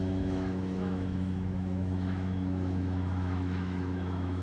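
Cessna Grand Caravan single-engine turboprop rolling on the runway, its propeller giving a loud, steady drone: a low hum with a row of overtones, the pitch holding level.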